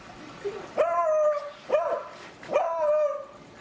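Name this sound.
dog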